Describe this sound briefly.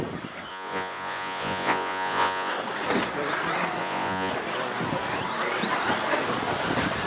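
Radio-controlled racing cars running laps around a track: a continuous noisy hum of motors and tyres with scattered short spikes.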